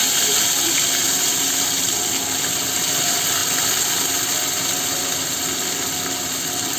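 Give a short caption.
Sliced onions hit hot mustard oil in a kadai and start frying.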